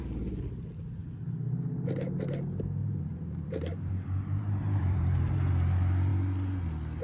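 Performance car engines driving past at low speed, a deep steady engine note that steps up a couple of times and is loudest around five and a half seconds in before easing off.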